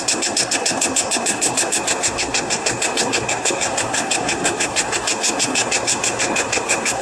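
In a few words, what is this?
parrot chick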